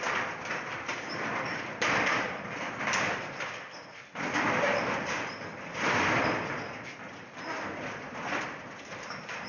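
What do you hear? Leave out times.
Metal rolling shutter being worked by hand, its corrugated slats rattling and clattering in a series of irregular bursts, with occasional knocks.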